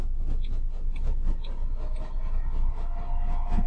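Two 40 mm cooling fans in a FormBot T-Rex 2+ 3D printer's control box running, a very noisy steady hum with a faint higher tone joining about halfway through.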